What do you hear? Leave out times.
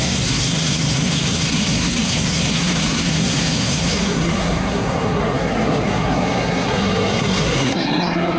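Wood-Mizer LT35 portable band sawmill sawing lengthwise through a fir log: the engine runs steadily under load under a loud hiss from the band blade cutting.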